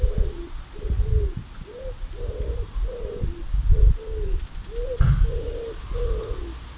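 A pigeon cooing, a long run of repeated arched coos about two a second, over a low rumble; a single sharp click a little past halfway.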